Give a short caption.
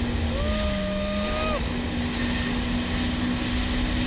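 Jet ski engine running under way, its pitch mostly steady with a few brief dips, over rushing water and wind noise.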